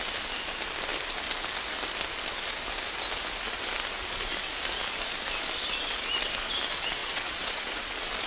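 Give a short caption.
Steady rain pattering, with faint high chirps now and then.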